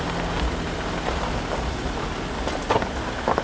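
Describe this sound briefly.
Safari vehicle's engine idling under a steady noisy hiss.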